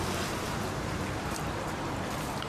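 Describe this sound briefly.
Busy street ambience: steady traffic noise with background voices, and a few sharp clicks.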